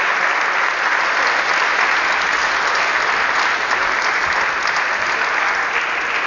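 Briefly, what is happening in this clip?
Applause from a large roomful of legislators clapping.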